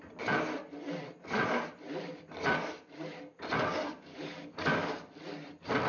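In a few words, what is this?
hand saw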